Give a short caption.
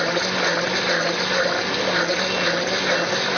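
Electric countertop blender running steadily with a constant motor hum, churning a creamy drink in its plastic jug.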